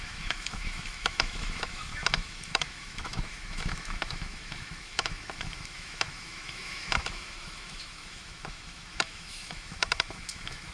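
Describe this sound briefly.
Riding a road bicycle on a paved lane: steady tyre and road rumble with some wind hiss, broken by frequent irregular sharp clicks and rattles.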